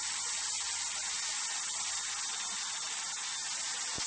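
Steady hiss of air. Near the end, two sharp clicks are followed by a louder burst of hissing air.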